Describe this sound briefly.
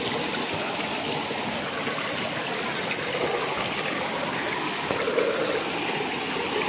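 Shallow stream running over rocks, a steady babble of water.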